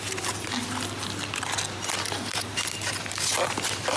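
Plastic snack pouches crinkling and rustling in bursts as they are grabbed out of a shelf box, over a steady low hum.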